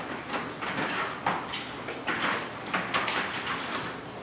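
Plastic ball rolling around a plastic Bergan Turbo Track cat toy, a rattling rumble that rises and falls in swells as the cats bat it, with a few sharp knocks when the ball is hit.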